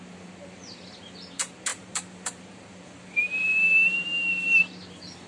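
Four quick, sharp clicks, then a single steady high whistle held for about a second and a half that rises slightly at its start; the whistle is the loudest sound.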